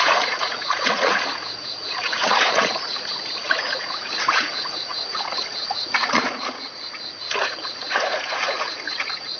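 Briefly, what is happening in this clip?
Irregular, frequent splashing and sloshing in shallow water, in sudden uneven bursts.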